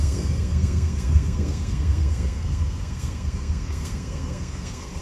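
Low rumble of an electric suburban train at a station platform, growing gradually fainter.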